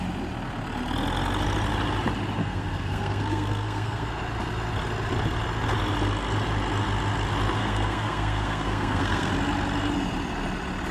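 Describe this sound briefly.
Two Kubota farm tractors' diesel engines running as they push earth with front dozer blades.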